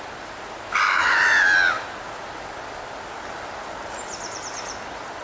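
A gull gives one call lasting about a second, a little over half a second in, dipping slightly in pitch at its end. Later a faint quick run of high ticks is heard.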